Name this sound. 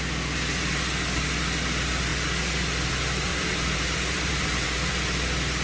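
hum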